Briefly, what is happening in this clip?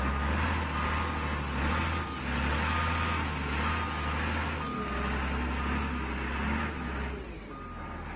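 Caterpillar IT28G wheel loader's diesel engine running under load and revving up and down as it works a dirt pile.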